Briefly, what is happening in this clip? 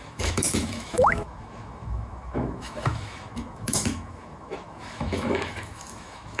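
Scattered small plastic clicks and taps as key-fob remote buttons are pressed and handled while pairing them to a small relay receiver module, the relay switching with a click.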